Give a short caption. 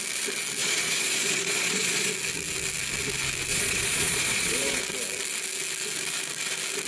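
Wire-feed welder arc crackling steadily as a bead is laid on steel, with a slow side-to-side weave.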